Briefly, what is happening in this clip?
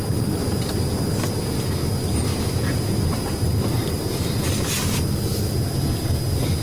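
Car engine running steadily at low revs, a low drone heard from inside the car.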